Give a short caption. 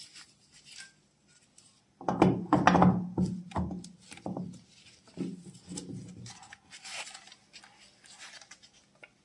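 Handling noises as a lighter's housing is put back together: a run of knocks, clicks and taps as the parts are fitted and set down on a hard table.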